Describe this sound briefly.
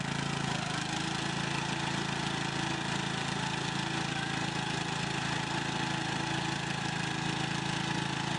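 Huskee riding lawn mower's engine running steadily while its rear wheels spin in deep mud, the mower stuck.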